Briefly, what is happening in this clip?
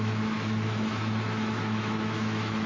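Case IH tractor working at steady revs, driving McHale front and rear mower-conditioners through standing grass: a continuous machine hum made of several steady tones that hold constant in pitch.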